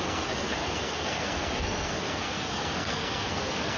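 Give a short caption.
Steady rush of flowing river water, an even noise that holds level throughout.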